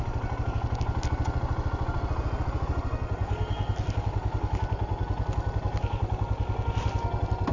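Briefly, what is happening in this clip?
Royal Enfield motorcycle engine running steadily with a regular thudding beat as the bike rolls slowly.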